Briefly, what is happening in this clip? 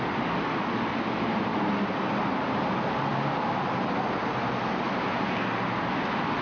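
Loud, steady roar of heavy freeway traffic around a light rail platform.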